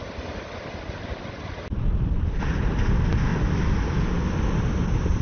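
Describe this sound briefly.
Ocean surf washing onto the beach.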